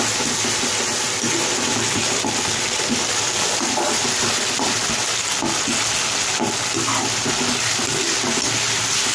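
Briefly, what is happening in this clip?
Onion and tomato sizzling in oil in a black kadai while a steel spoon stirs them, scraping and clicking against the pan again and again.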